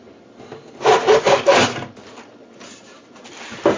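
The internal chassis and boards of an Agilent E4419B power meter being slid out of its outer case, scraping and rubbing in a few strokes about a second in. A fainter rub follows, then a short knock near the end.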